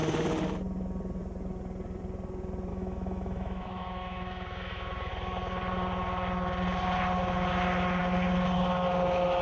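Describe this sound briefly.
Piasecki X-49A compound helicopter in flight: a steady drone of rotor and engines with a strong steady tone.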